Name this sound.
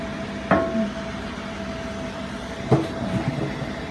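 laser welder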